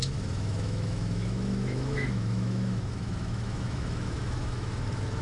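Street-rodded 1939 Plymouth's engine heard from inside the cabin while accelerating: the engine note climbs for about three seconds, then drops and runs steady.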